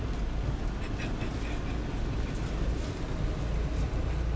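Steady low rumble of a minibus driving along a rough dirt road, heard from inside the cabin: engine and tyre noise.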